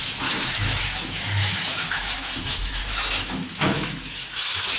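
Plastic ice-lolly wrappers rustling and crinkling as they are torn open, several at once, in an irregular crackle.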